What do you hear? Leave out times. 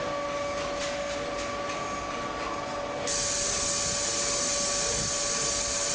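Automated stator-lacing machinery running.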